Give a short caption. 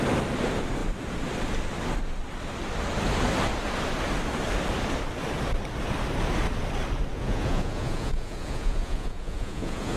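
Sea surf washing against a rocky shore, with strong wind blowing on the microphone and a steady low rumble.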